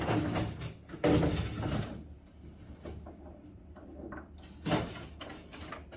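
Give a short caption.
Irregular knocks, clatters and scrapes of refrigerator parts being handled, including the plastic panel in the freezer compartment.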